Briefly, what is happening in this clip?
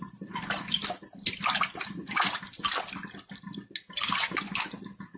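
A hand swishing and rubbing pieces of raw beef steak in a bowl of water and vinegar to clean them, with irregular splashing and sloshing.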